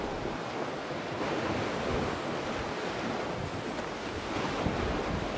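Gentle surf washing onto a sandy beach: a soft, steady wash of water that swells slightly now and then.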